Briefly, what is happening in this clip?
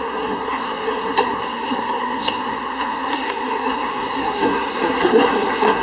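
Kawasaki R68A subway train pulling out of the station and accelerating away, with a whine that rises slowly in pitch over a steady rumble.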